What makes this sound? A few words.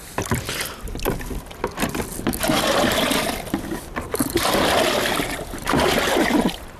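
pouring water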